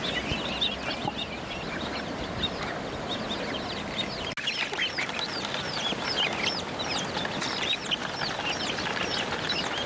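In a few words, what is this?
chicks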